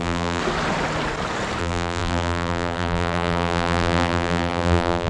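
River rapids rushing and splashing around a kayak as it is paddled downstream, with paddle strokes in the water and wind buffeting the microphone. The water noise swells a little near the end.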